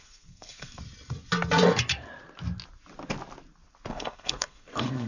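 Handling noise of an old tin motor-oil can, with scattered clinks and scrapes and a louder clunk about one and a half seconds in. Footsteps crunch over loose rock.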